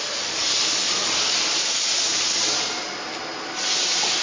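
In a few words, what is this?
hiss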